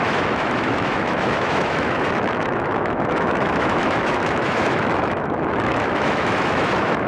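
Steady rush of wind over the microphone of a camera on a bicycle descending at speed, easing briefly about five and a half seconds in.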